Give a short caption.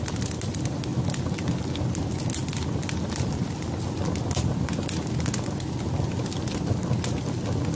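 Glowing wood embers crackling: scattered sharp pops and ticks over a low, steady rumble.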